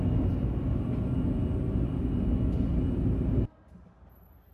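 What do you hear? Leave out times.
Subway train running, heard from inside the carriage.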